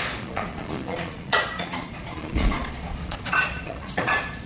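Metal spoon and utensils clinking against an earthenware soup pot and dishes: several sharp clinks, a few with a short metallic ring.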